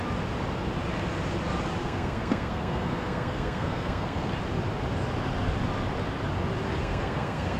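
Steady low rumble of boat engines and water, with wind buffeting the microphone and a faint click about two and a half seconds in.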